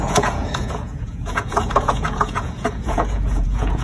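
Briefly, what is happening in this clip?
Runs of quick clicks from a 3/8 ratchet driving a socket-type oil filter wrench, with scattered knocks of the tool against the engine, as the oil filter is loosened from above.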